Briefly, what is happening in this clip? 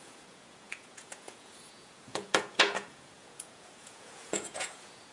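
Small clicks and clatters of a pen and a steel ruler being put down and handled on a tabletop.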